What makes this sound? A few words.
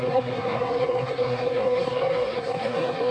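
outboard motor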